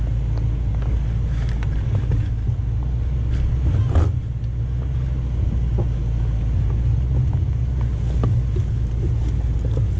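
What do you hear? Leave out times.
Range Rover Sport crawling uphill in low range: a steady low rumble of the engine and drivetrain, with scattered sharp clicks and cracks as the tyres roll over rocks and dry leaves.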